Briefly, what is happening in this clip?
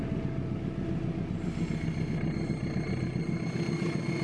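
Diesel-hauled train's engine and wheels rumbling, growing steadily louder as it draws closer.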